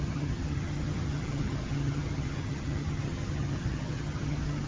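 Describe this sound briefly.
Steady loud background rumble and hiss of running machinery.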